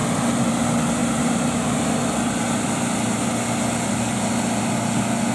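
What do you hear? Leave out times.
GAZ Sobol 4x4 van working its way through deep mud on its front winch cable, engine running steadily under load.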